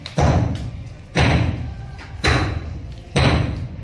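A steel trowel knocking against the mortar board while working tile mortar: four sharp knocks about a second apart, each ringing briefly.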